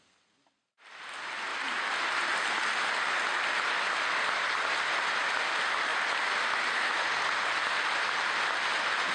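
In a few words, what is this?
applause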